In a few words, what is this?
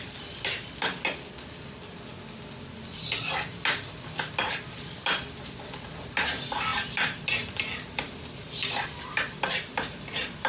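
spatula and pan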